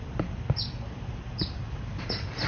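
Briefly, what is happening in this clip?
A small bird chirping.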